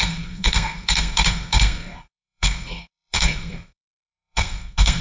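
Computer keyboard keys tapped in short irregular runs: a quick run of six keystrokes, then two, then two more near the end, with dead silence between.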